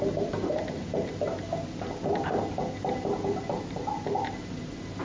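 Sunflower oil being poured from a plastic bottle into a glass jar: a run of short, uneven gurgles.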